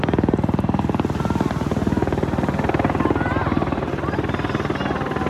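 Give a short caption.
US Army AH-64 Apache attack helicopter in flight, its four-blade main rotor beating in a fast, steady rhythm.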